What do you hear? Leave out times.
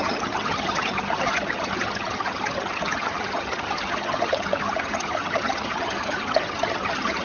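Shallow rocky mountain river flowing and trickling over stones, a steady rush of water.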